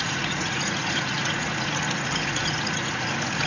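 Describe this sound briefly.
Aquarium air stone bubbling steadily as air is pushed through it, over a low steady hum.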